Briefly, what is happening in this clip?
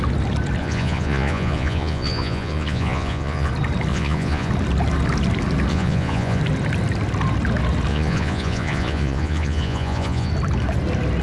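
Outdoor background noise.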